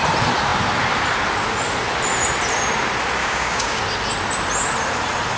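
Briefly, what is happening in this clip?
Outdoor town ambience.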